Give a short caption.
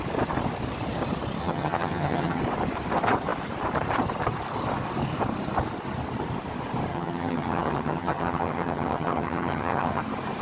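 Motor scooter on the move in city traffic: wind buffeting the microphone over engine and road noise.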